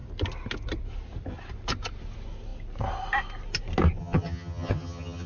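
Low steady hum inside a parked car with its power on, overlaid by scattered clicks and knocks of things being handled in the cabin, with a brief rustling patch about two and a half seconds in.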